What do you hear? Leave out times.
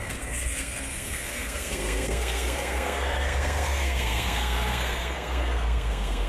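City street traffic: a steady rumble of road vehicles, with cars swelling louder as they pass several times.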